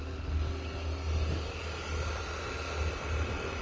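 Yamaha Fascino scooter running under way on a climb, with wind rumbling on the microphone.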